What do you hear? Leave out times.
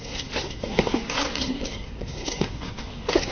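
Hook-and-loop (Velcro) strap being pressed down and adjusted around an e-bike controller box on a rear rack: a run of small, irregular crackles and rustles.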